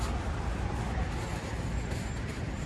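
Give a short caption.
Steady low rumble of outdoor traffic and wind, with a few faint clicks and rustles from a paper napkin and takeout containers being handled.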